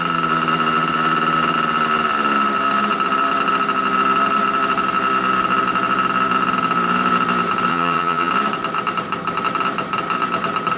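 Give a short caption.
Small model-airplane engine of an R/C Cessna 182 running at steady high revs while it warms up from cold.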